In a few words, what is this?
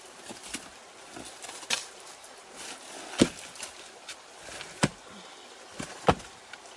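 stones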